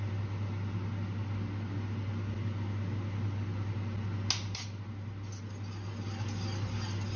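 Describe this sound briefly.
Whisk and spatula stirring a thick béchamel sauce in a stainless steel pot.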